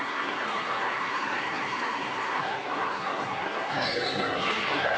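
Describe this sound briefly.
Basketball dribbled on a hardwood gym floor.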